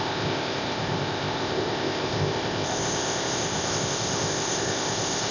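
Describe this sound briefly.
Large HDPE pipe-fitting injection molding machine running mid-cycle: a steady mechanical hum with low fixed tones.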